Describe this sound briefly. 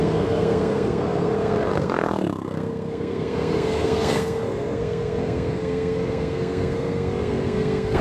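KTM RC motorcycle's single-cylinder engine running while riding, its note holding or slowly climbing and shifting a few times.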